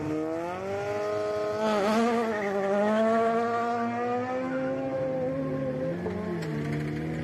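Renault Clio rally car's four-cylinder engine held at high revs on the start line, then launching: revs climb, dip briefly at a gear change about one and a half seconds in, climb again, then sink slowly as the car pulls away.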